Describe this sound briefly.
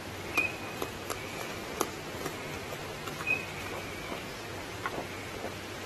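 Free-range chickens pecking and foraging: a scatter of faint sharp ticks.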